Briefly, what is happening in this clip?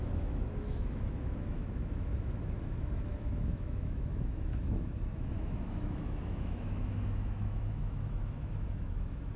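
Heavy diesel dump truck engines running loudly.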